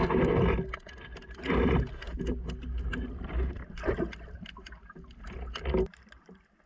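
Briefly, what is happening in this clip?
Muffled underwater water noise.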